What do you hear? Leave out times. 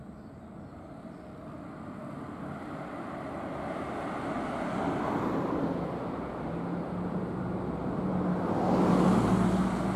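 Road traffic: vehicles passing on a street.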